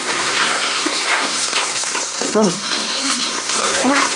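Pork belly sizzling on a cast-iron cauldron-lid grill (sotttukkeong), a steady crackling hiss, with two short voice-like sounds about two and a half and four seconds in.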